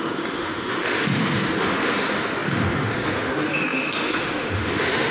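Table tennis rally: the ball clicking off the bats and the table in quick, uneven succession, with a few brief high squeaks in between.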